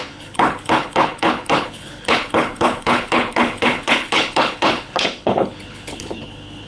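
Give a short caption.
Fretting hammer tapping fret wire down into the slots of a guitar fretboard.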